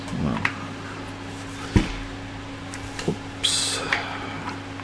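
Handling noise from fitting small ball bearings onto a 3D-printed plastic pulley body: one sharp knock about two seconds in, a few lighter clicks and taps, and a short scraping rustle near the end, over a steady low hum.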